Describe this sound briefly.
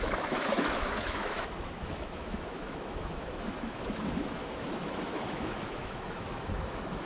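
Sea waves washing and swirling against a rocky shore, with wind rumbling on the microphone.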